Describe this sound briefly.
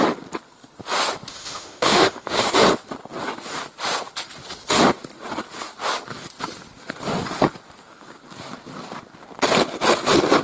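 Snow shovel digging into deep snow.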